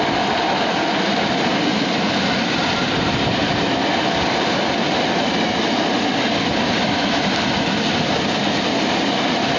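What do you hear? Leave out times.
Long freight train of open-top wagons passing close by at speed: the steady, loud noise of wagons and wheels running over the rails, unbroken throughout.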